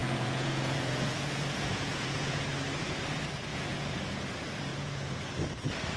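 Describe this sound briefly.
Heavy truck engines running as lorries roll through floodwater on a highway, with water splashing and sloshing around their wheels.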